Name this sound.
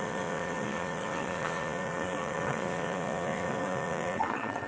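espresso machine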